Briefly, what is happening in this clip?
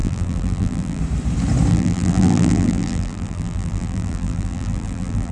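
1934 Plymouth hot rod's exhaust, through 2½-inch mandrel-bent pipes and Magnaflow mufflers, giving a low steady rumble as the car drives.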